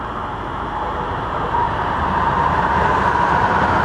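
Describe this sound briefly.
High-speed passenger train passing at speed on the high-speed line.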